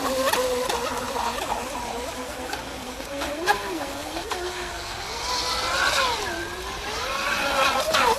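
Graupner Midnight Gambler 2.0 RC model racing boat's motor whining as it runs across the water, its pitch wavering up and down with throttle and turns.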